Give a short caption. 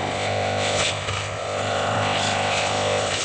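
Backpack brush cutter engine revving hard as its blade cuts through dense shrubs, dropping back to idle between cuts.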